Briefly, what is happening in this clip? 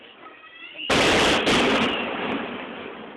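Daytime aerial fireworks bursting overhead. Two smaller bangs come first.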